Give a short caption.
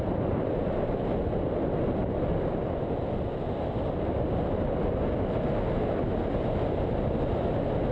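Steady rush of wind over the microphone of a camera mounted on a hang glider's wing in flight.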